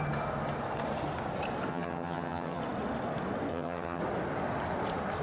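Steady outdoor background noise with a few faint, scattered clicks.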